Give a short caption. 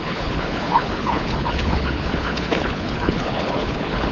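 An English Springer Spaniel puppy pulling on its leash on a walk, giving a few short, faint whines over a steady background noise of walking.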